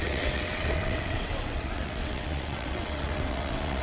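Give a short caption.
Diesel bus engines running as buses stand and pull through a bus stand.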